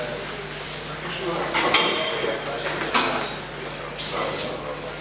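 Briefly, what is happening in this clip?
Indistinct off-microphone talk from several people.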